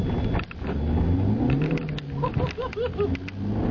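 Turbocharged Skoda Fabia vRS engine accelerating hard, heard from inside the cabin: the engine note climbs, dips briefly about half a second in at a gear change, falls back around the middle, then climbs again near the end.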